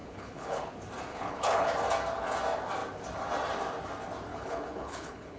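Hot water poured from the spout of a small Yixing clay teapot, splashing and trickling onto a wooden tea tray. It is loudest from about one and a half to four seconds in, then thins to a few drips. This is the water that warmed the pot being emptied out.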